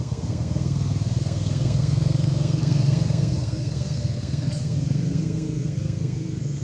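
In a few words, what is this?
vehicle engine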